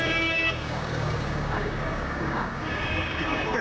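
Street traffic noise with a vehicle horn honking: a short honk right at the start and a fainter, longer one about three seconds in.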